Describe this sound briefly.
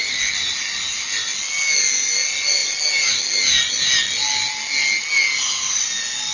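Small handheld electric rotary sander whining at high speed as it wet-sands a plastic motorcycle headlight lens, the final and finest sanding step of a headlight restoration. The whine holds steady, its pitch rising and falling a few times as the load changes.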